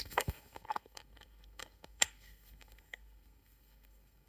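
Small clicks and taps of makeup products and plastic cases being handled, the sharpest about two seconds in, dying away after about two and a half seconds.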